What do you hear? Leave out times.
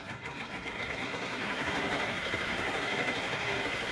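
Brother Entrepreneur multi-needle embroidery machine stitching.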